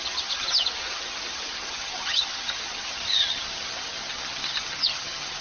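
Several brief, high bird chirps over faint, steady background hiss, the loudest about half a second in and about two seconds in.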